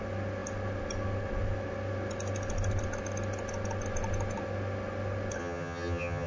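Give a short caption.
Computer mouse clicks and keyboard key presses, scattered and irregular, over a steady low hum.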